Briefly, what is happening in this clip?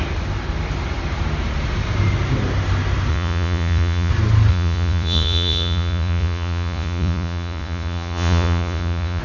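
Steady low rumble of outdoor background noise.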